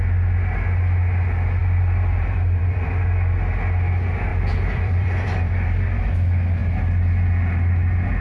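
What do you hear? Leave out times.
Tugboat's diesel engines droning steadily with a strong low hum, heard inside the wheelhouse.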